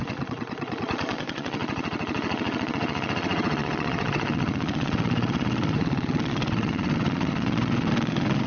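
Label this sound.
engine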